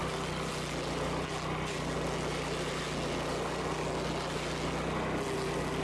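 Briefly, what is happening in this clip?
Power King stump grinder running steadily under load, grinding an ash stump.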